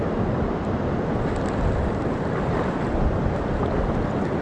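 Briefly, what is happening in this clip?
River water rushing steadily over a rocky riffle, with wind gusting on the microphone.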